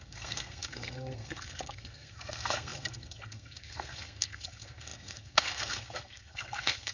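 Splashing and sloshing of shallow muddy water as a catfish is gripped by hand and wriggles, with many short sharp splats and trickling. A single sharp slap about five seconds in is the loudest moment.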